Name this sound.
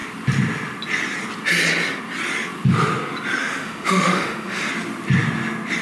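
breathing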